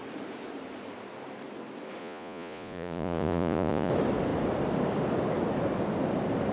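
Ocean surf washing and breaking against a rock jetty, a steady rush of water with some wind noise that turns suddenly louder a little over two and a half seconds in.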